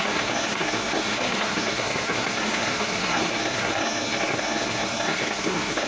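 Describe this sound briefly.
Print-finishing machinery running: a steady, dense mechanical noise of paper-handling machines at work, with no pause.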